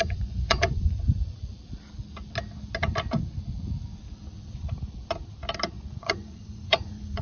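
Half-inch ratcheting wrench clicking in short irregular runs as it tightens a nut on a steel bracket, over a steady low hum.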